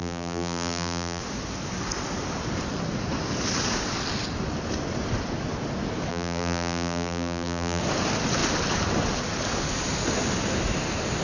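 Heavy sea surf breaking against a concrete breakwater: a steady rushing wash of waves that grows louder past the middle, with wind buffeting the microphone.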